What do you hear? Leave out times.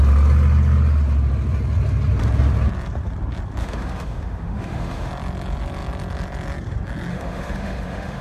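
Off-road race truck engine running loud and low close up.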